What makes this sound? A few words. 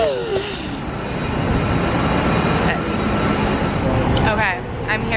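background noise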